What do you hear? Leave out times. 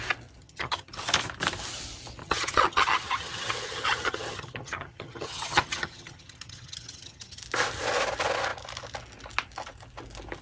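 Clear plastic protective film on a diamond painting canvas crinkling and peeling off the adhesive, with hands rustling over the canvas. It comes in irregular bursts of crackling.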